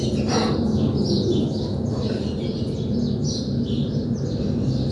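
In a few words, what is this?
bird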